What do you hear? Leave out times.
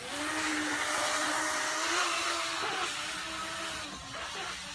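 Brushless electric motor and water-jet pump of an RC jet boat whining.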